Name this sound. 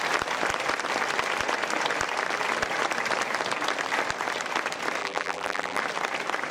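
applause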